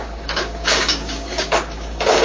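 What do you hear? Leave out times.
Parcel packaging being handled and opened: scattered light clicks and taps.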